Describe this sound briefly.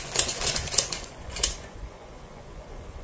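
Domestic sewing machine stitching in two short runs.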